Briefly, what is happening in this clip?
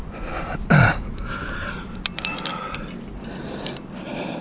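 Climbing hardware (carabiners and protection on the harness gear loops) clinking in short, scattered ticks while the climber breathes, as he sorts gear to place protection in the crack.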